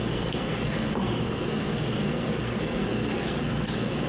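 A spatula stirring soft mashed cassava dough in a stainless steel bowl: quiet squishing and light scraping over a steady background hiss, with one slightly louder sound about a second in.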